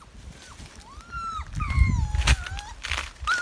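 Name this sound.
animal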